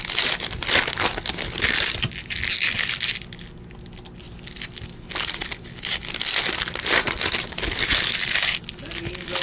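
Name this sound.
card pack wrapper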